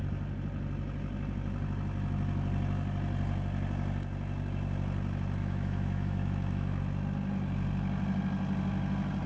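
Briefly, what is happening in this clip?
Compact tractor engine running at raised revs while its front loader lifts a bucket.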